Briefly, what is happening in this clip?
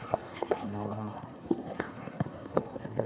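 Children's voices calling and shouting across a soccer field, with scattered sharp knocks of the ball being kicked.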